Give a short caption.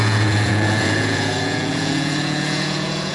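Ikarus C42 microlight's engine and propeller at full take-off power.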